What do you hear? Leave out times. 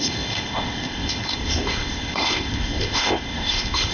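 Gritty potting mix of soil, granular soil and ceramsite being stirred and scooped by gloved hands in metal and enamel basins. Scattered scrapes and clicks of grit and scoop against the metal, with a few louder clinks now and then.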